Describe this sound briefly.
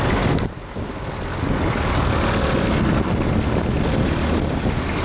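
An M151A2 military jeep driving on beach sand, its four-cylinder engine running under heavy wind buffeting on the microphone in the open vehicle.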